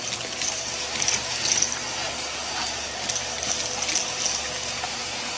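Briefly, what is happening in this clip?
Vacuum cleaner running steadily while vacuuming a floor, with a few sharp clicks along the way.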